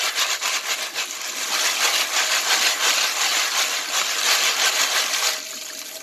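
Tap water running onto a pile of jacketed rifle bullets in a plastic colander while the colander is shaken, the bullets jostling under the stream as the excess wet moly is rinsed off. The sound drops to a softer running-water hiss about five and a half seconds in.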